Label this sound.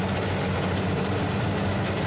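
combine harvester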